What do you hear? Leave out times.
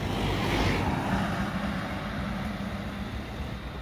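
A vehicle engine idling with a regular low throb.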